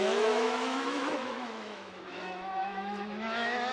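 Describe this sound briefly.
Hillclimb sports-prototype race cars driven flat out up a mountain course, one after another. Their high-revving engines climb and drop in pitch again and again through upshifts and downshifts.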